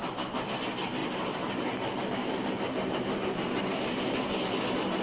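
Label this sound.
steam whistle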